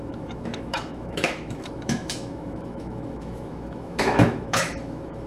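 Kitchenware clinking and clattering: a few light knocks in the first half, then a louder clatter of two or three knocks a little past three and a half seconds in.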